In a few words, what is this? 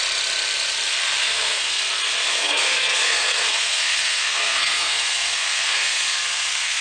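power tool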